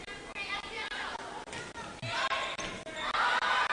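A volleyball bouncing on a gym's hardwood floor, a dull thud about two seconds in, among faint scattered voices from players and crowd in a large, echoing gym.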